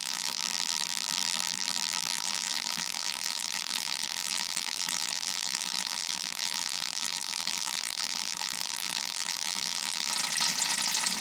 Sound effects > Animals
Freshly caught Crayfish in a cooler, and their crackling words. Mics were placed deeper in the cooler than take #1, with lid on, resulting in a more boxy sound. Des écrevisses fraîchement pêchées dans une glacière, et leur langage de cliquetis et crépitements. Microphones rapprochés, placés à l'intérieur de la glacière, avec le couvercle.